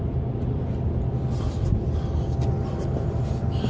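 Steady low rumble of wind and tyre noise from a bicycle rolling along an asphalt path, with one short click about two seconds in.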